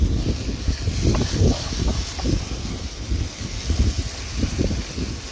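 Steak and onions sizzling in a frying pan, a steady hiss, with an uneven low rumble underneath.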